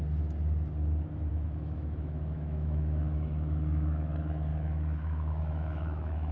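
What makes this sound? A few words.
float plane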